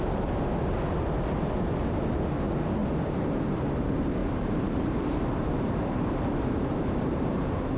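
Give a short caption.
Car driving along an asphalt road: steady engine and tyre noise with no sudden events.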